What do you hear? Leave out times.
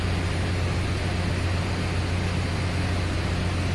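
Loud, steady drone of a ship's engine-room machinery, with a strong low hum under a constant rushing noise.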